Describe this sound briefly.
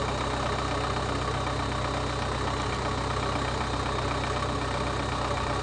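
Vehicle engines idling steadily.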